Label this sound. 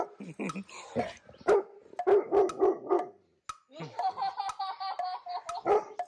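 dog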